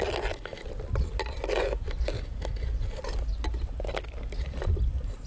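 A metal spoon stirring soup in a clay pot, giving irregular clinks and scrapes against the pot, over a steady low rumble.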